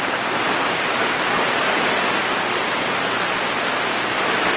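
CB radio receiver hissing with steady static between transmissions, with no station coming through.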